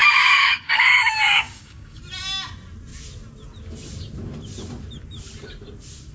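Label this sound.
chicken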